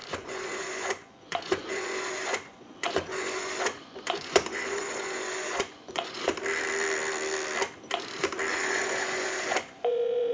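North Electric Galion TP-6-A rotary telephone dialing a number: six spells of dial pulses, each about a second of clicking with a rough hiss and separated by short pauses, heard through a line pickup. About ten seconds in a steady ringback tone starts as the call goes through.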